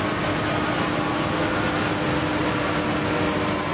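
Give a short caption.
Diesel locomotive engines of an FS D 345 and D 445 pair running during shunting, a steady loud mechanical sound with several sustained tones that drift slowly up and down in pitch.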